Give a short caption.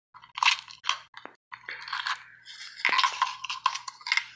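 Slime being squeezed, stretched and folded by hand, making a dense crackling of small pops and clicks.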